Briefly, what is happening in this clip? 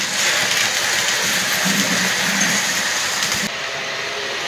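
Model trains rolling along layout track: a steady whirring hiss of wheels and motors.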